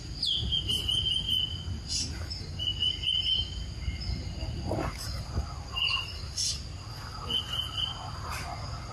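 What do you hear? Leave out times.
Forest insects: a steady high-pitched insect drone.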